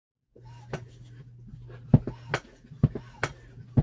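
Air Venturi GS7 high-pressure hand pump being stroked to fill a PCP air rifle's air tank, with a sharp click or knock on the strokes about every half second to a second over a faint steady low hum. The sound cuts in after about half a second of silence.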